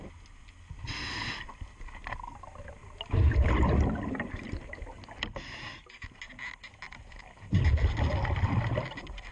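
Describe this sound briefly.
A diver breathing underwater through a regulator. A short hiss comes on each inhale and a louder, deeper rush of exhaled bubbles on each exhale, with three exhales and two inhales alternating evenly.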